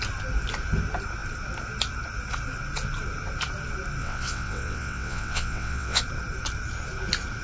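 Eating by hand from a steel plate: a dozen or so short sharp clicks and taps, irregularly spaced, as fingers pick fried fish and rice off the plate, the loudest about five and a half seconds in. A faint steady high-pitched hum runs underneath.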